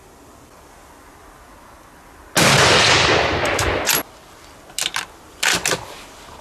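A single shot from a Los-145 bolt-action rifle in .308 Winchester (7.62×51), a sharp crack about two seconds in, followed by a long echo that dies away over about a second and a half. Then a few metallic clicks as the bolt is opened, drawn back and pushed home to eject the case and chamber the next round.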